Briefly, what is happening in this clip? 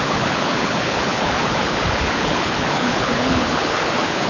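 Steady rushing of Turner Falls and its cascades, running high and fast after rain: an even, unbroken wash of water noise.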